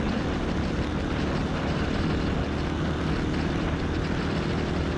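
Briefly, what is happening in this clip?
Off-road motorcycle engine running steadily at riding speed, heard from a camera mounted on the bike itself, with an even rush of wind and tyre noise over it. The engine pitch shifts a little now and then.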